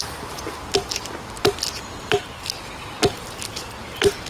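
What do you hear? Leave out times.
Small hatchet chopping into a short length of wood on a log block, roughing out a spoon blank.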